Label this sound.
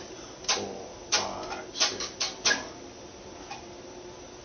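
electric guitar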